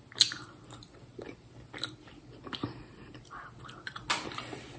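Close-miked chewing of a soft, gummy red juju sweet: irregular mouth clicks and smacks.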